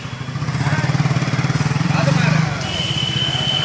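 An engine running with a rapid, even low putter that builds about half a second in and eases after the middle, with voices talking in the background.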